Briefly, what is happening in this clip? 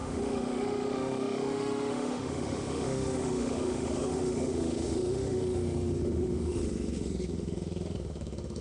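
Honda 350 parallel-twin motorcycle engine with a two-into-one exhaust running under way.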